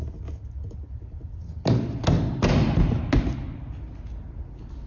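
Five sharp knocks of hard plastic in quick succession, starting about two seconds in and lasting about a second and a half: the car's battery compartment lid being shut and pressed into place.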